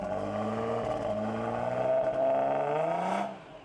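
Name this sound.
car engine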